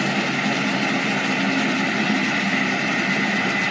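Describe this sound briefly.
1950s Budworth jet engine running steadily: a constant high whine over a broad rushing noise.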